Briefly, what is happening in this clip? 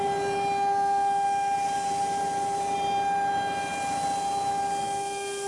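OMNI 1325 CNC router spindle running at high speed with a steady high-pitched whine, its bit milling a wooden board with a rough cutting noise underneath.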